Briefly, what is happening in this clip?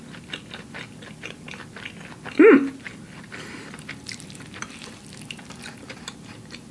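Close-miked chewing of a soft, saucy spoonful of tofu tikka masala, with small wet mouth clicks and smacks throughout.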